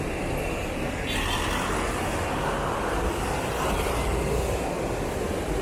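City road traffic: vehicles passing on a busy avenue, a steady rumble of engines and tyres, with one vehicle passing closer and louder between about a half and two and a half seconds in.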